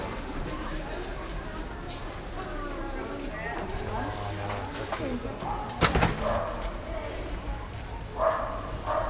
Ascolto il tuo cuore, città. I listen to your heart, city. Several Chapters **SCROLL DOWN FOR ALL RECORDINGS - “La flânerie après trois mois aux temps du COVID19”: Soundwalk
“La flânerie après trois mois aux temps du COVID19”: Soundwalk
Chapter CIII of Ascolto il tuo cuore, città. I listen to your heart, city
Wednesday, June 10th 2020. Walking in the movida district of San Salvario, Turin ninety-two days after (but day thirty-eight of Phase II and day twenty-five of Phase IIB and day nineteen of Phase IIC) of emergency disposition due to the epidemic of COVID19.
Start at 7:31 p.m., end at h. 8:47 p.m. duration of recording 38'23'', full duration 01:15:52 *
As binaural recording is suggested headphones listening.
The entire path is associated with a synchronized GPS track recorded in the (kml, gpx, kmz) files downloadable here:
This soundwalk follows in similar steps to exactly three months earlier, Tuesday, March 10, the first soundtrack of this series of recordings. I did the same route with a de-synchronization between the published audio and the time of the geotrack because:
Piemonte, Italia, 10 June 2020